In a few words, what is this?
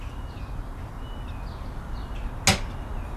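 hog ring pliers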